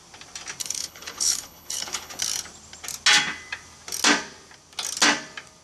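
Ratchet wrench clicking in short strokes as it tightens the clamp nut on a Snapper rear-engine rider's belt-tension tube. Light rasps come first, then three louder strokes about a second apart.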